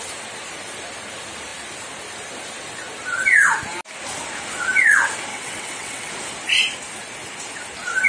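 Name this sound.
myna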